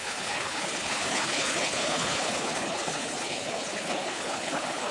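Small waves breaking and washing up the beach, a steady rush of surf.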